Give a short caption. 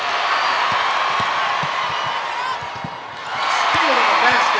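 Basketball arena sound in a series of cut clips: crowd noise that comes and goes in loud stretches, broken by abrupt cuts. In the quieter stretches a basketball bounces on the hardwood court.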